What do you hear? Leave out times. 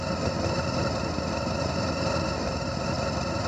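Several motorcycles, classic bikes among them, running steadily and pulling away one after another.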